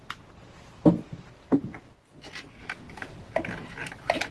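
Clothes rustling and hangers knocking as jackets are moved about on a wardrobe rail, in short scattered bursts with a few sharper clicks.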